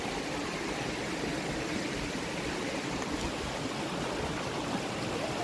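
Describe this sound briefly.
Canyon stream flowing: a steady rush of running water.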